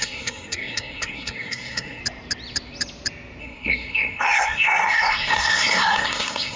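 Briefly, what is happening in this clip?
Birds chirping in fast repeated calls.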